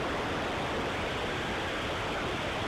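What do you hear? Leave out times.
Loud, steady rush of wind blasting the microphone of a camera held out of the window of a car moving at speed, with no break.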